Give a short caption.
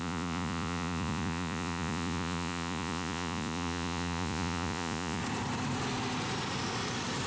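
Diesel tractor engines running with a trailed forage harvester chopping grass and blowing it into a silage trailer: a loud, steady mechanical din with a low engine hum underneath.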